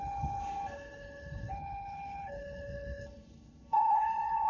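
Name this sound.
level crossing alarm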